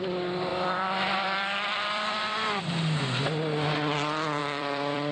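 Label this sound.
rally car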